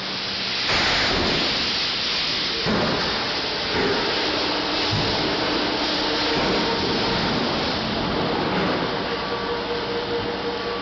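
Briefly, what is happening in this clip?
EAZE OFF heavy-duty power hide puller stripping the hide off a hanging beef carcass.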